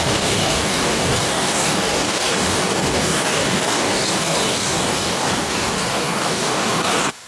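Steady rain falling, an even hiss of drops, which cuts off suddenly about three-quarters of a second before the end, leaving near silence.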